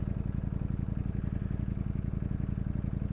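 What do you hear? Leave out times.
Ducati Streetfighter V4's V4 engine idling steadily, its even, fast exhaust pulse holding one pitch with no revving.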